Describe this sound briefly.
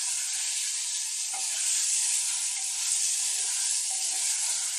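Chopped okra sizzling as it fries in oil in a clay pot.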